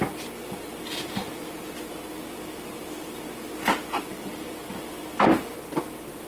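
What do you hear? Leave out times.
Kitchen knife cutting citrus fruit on a counter: a handful of separate knocks and clicks of the blade and fruit.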